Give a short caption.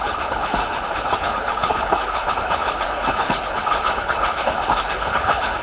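Isle of Man Steam Railway narrow-gauge passenger carriage running along the track, heard from inside the carriage: a steady rattling wheel-on-rail running noise with irregular sharp clicks and knocks.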